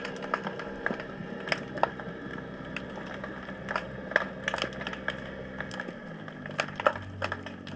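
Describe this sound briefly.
Underwater crackling.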